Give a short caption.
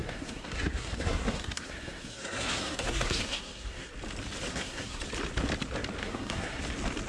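Mountain bike riding noise on a dirt forest trail: tyres rolling over soil and roots, the bike rattling, and rumbling wind on the camera microphone, swelling and easing with the terrain.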